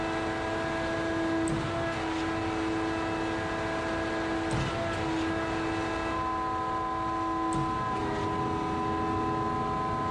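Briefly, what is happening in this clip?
Truck-mounted concrete boom pump running steadily while pumping concrete: the engine drones under a steady whine made of several held tones.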